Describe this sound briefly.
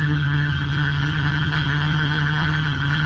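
An N gauge KiHa 30 series model diesel railcar running slowly along the track.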